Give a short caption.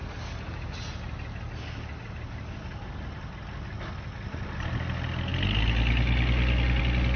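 Heavy construction machine's diesel engine running.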